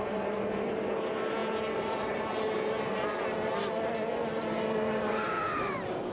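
Several racing hydroplanes' outboard engines running flat out on the water, a steady high drone. Near the end one boat passes close and its engine note drops in pitch as it goes by.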